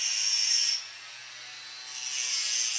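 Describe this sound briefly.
Flexible-shaft handpiece of an INGCO mini die grinder running at high speed.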